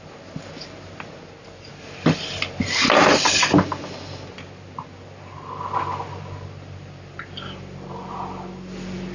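Puffing on a cigar while lighting it: faint lip-smacking clicks as he draws, then a loud rush of breath about two and a half seconds in as smoke is blown out, and softer exhales later.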